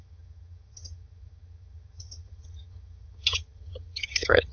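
Computer mouse clicking a number of times at irregular intervals, over a steady low hum.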